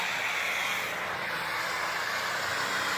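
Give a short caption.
Mitsubishi Delica's petrol 24-valve V6 3000 driving up a steep snowy slope.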